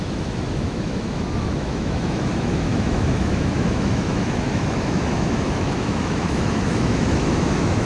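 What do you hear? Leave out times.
Ocean surf breaking and foamy swash running up the sand.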